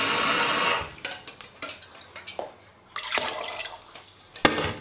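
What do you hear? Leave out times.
Water poured from a jug into a stainless steel pressure cooker over soaked beans.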